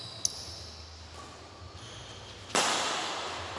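Badminton doubles rally: rackets hitting the shuttlecock and shoes squeaking on the court, with one loud sharp hit about two and a half seconds in that echoes through the hall. A steady low hum runs underneath.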